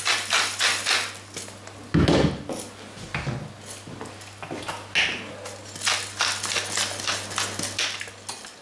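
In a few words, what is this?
spice mill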